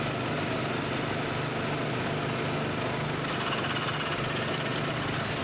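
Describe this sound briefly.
Small gasoline engine of a Tomorrowland Speedway ride car running loud and steady with a rattly drone.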